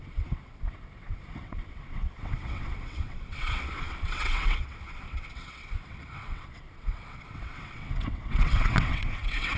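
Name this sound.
skis on snow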